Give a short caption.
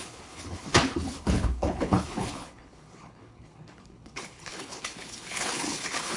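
Unpacking sounds: cardboard box flaps and a styrofoam shipping box being handled, with knocks and rubbing.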